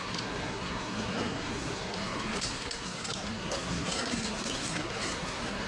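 Steady outdoor background hiss with faint, distant voices and a scatter of light clicks and rustles in the middle.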